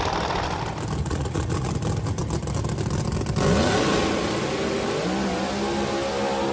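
Drag race cars' engines running loud and crackling at the starting line, then launching: the engine pitch climbs steeply as the cars accelerate away down the strip, getting fainter toward the end.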